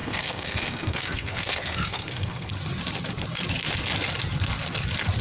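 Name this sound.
plastic packaging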